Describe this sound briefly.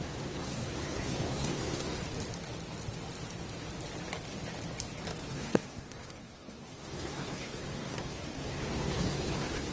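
Steady rain falling, with a Blue Bay Shepherd chewing a whole raw fish.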